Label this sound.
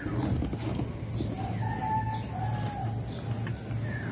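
soil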